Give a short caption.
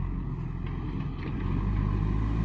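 JCB backhoe loader's diesel engine running under work.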